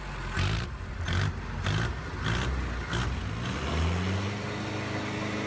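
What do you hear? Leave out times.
A vehicle engine running unevenly with irregular knocks and clatters.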